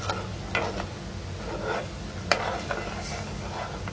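A metal spoon stirring broken wheat in water inside a pressure cooker, scraping and knocking against the pot a few times, over a steady low hum.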